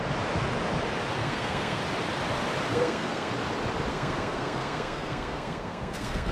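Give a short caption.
Steady rushing of a fast-flowing creek, with wind buffeting the camera microphone.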